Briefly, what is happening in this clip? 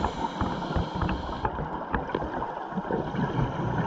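Underwater scuba breathing.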